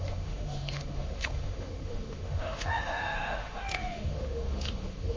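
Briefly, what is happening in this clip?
A man chewing grilled apple snail meat, with scattered wet mouth clicks.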